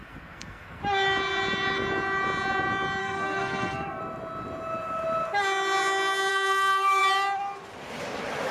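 Train horn sounding two long blasts, the second starting about a second and a half after the first. A steady rushing noise follows near the end.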